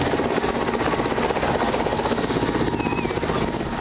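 Helicopter flying overhead, its rotor chopping fast and evenly at a steady level.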